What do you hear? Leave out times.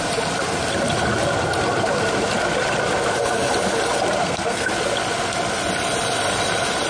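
Underwater sound of scuba breathing.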